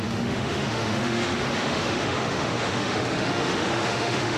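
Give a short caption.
A field of B-Mod dirt-track race cars running their V8 engines at racing speed, a steady loud engine noise whose pitch keeps rising and falling as the cars accelerate off the turns and pass by.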